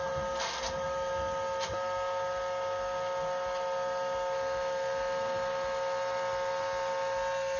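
Electric bed-lift actuator motor of a Tamiya RC tipper truck running with a steady whine as the tipper bed lowers. The whine is a bit noisy from the newly built gearing, which the owner thinks might quieten down as the grease wears in.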